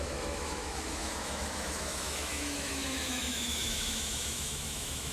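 Antonov An-225 Mriya's six turbofan engines running at takeoff power as the jet climbs out overhead: a loud, steady rush of jet noise, with engine whines sliding down in pitch through the middle as it passes.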